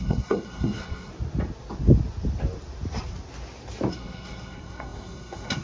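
Scattered light knocks and clicks of handling at a charcoal grill, metal tongs against the cooking grate, the loudest knock about one and a half seconds in.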